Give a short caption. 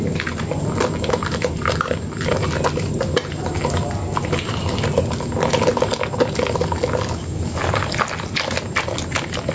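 A soaked, softened bar of soap squeezed and kneaded by hand in a basin of thick lather: continuous wet squishing and squelching, full of small irregular pops and clicks.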